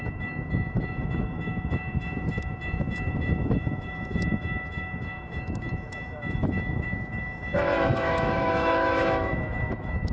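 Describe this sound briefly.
BNSF diesel freight locomotive's air horn sounding the grade-crossing signal: two long blasts, a short one and a final long one.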